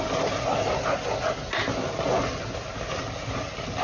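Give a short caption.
Wooden spatula stirring a thick mixture of mutton and chana dal in an aluminium pressure cooker, scraping and knocking against the pot as it is dry-roasted, with sizzling underneath.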